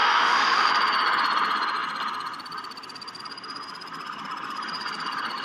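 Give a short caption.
Buzzing tone from a simulated 555-timer astable oscillator driving a speaker, played through a computer speaker.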